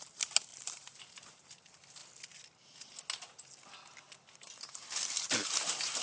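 Scattered light metallic clicks and clinks, with rustling, as cold hands work the lock and latch hardware of a chain-link gate. The sounds grow busier and louder about five seconds in, where there is also a short falling groan.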